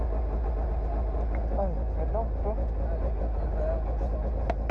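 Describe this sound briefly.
Citroën C2 R2 rally car's 1.6-litre four-cylinder engine idling.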